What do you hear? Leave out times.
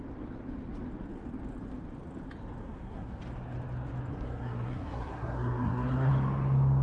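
Bicycle rolling over stone paving: a steady rumble and rattle with scattered clicks.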